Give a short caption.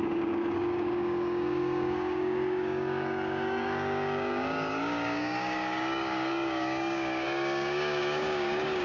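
Pickup truck engine at full throttle pulling a sled.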